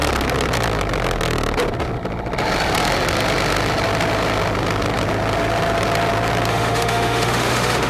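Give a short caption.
ATV engine running loud and close.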